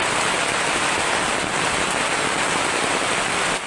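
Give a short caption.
Heavy rain falling steadily, pattering on the flysheet tarp overhead and the forest around.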